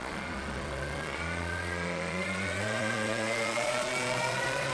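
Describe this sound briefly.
Subaru Vivio RX-R's supercharged 658 cc four-cylinder engine at full throttle on a hub dynamometer, its revs climbing steadily under load in one long pull.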